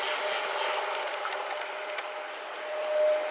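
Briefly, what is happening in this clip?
Gravel bike coasting fast down a paved street: tyre and air rush with the fast buzzing tick of the freehub ratchet, and a thin whine that comes and goes.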